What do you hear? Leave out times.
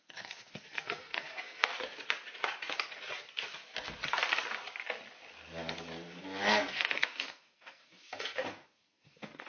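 Plastic packaging bags crinkling and rustling as a boxed blender is unpacked.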